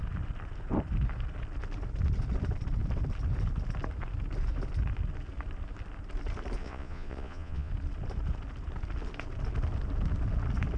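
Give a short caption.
Mountain bike rolling over a gravel dirt track, with tyres crunching on loose stones and scattered knocks and rattles from the bike. Wind rumbles heavily on the action camera's microphone throughout.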